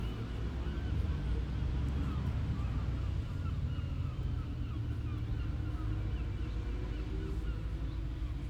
Scarborough, UK - motorcycle road racing 2017 ... newcomers ...
New comers warmup ... Bob Smith Spring Cup ... Olivers Mount ... Scarborough ... 125 ... 250 ... 400 ... 600 ... 1000cc bikes and sidecars ... plenty of background sounds before the bikes arrive ... open lavalier mics clipped to sandwich box ... voices ... bird calls ...